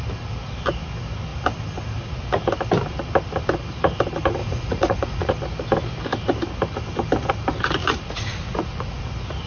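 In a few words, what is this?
plastic handling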